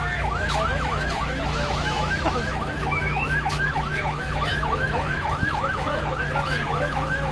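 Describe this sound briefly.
Emergency-vehicle siren on a fast yelp.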